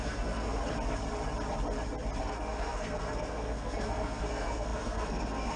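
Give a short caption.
A drain jetter running steadily: the engine and high-pressure pump work at a constant load while the jetting hose washes out the blocked drain.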